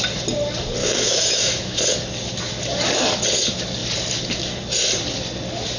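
Spicy instant noodles slurped off chopsticks, in about five short noisy slurps.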